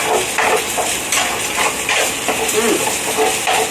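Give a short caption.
Meat frying and sizzling in a nonstick frying pan as its juices cook down, with a spatula scraping and clicking against the pan at irregular intervals as it is stirred.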